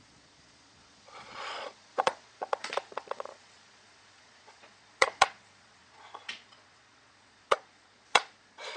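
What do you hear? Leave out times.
Steel machine vise worked by hand: the movable jaw scrapes briefly as it slides along the ways, with sharp metal clacks as it knocks home, several separate times.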